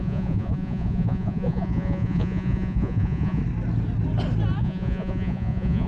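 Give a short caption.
Car engines idling steadily, a low even hum.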